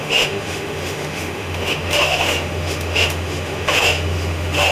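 Hands rubbing and squeezing dry flattened rice (poha) with grated coconut in a metal plate: faint, scratchy rustling, with a few short soft scrapes spaced through it.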